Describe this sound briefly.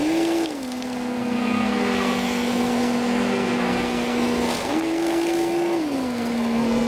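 Railway rotary snow plow's machinery running under load.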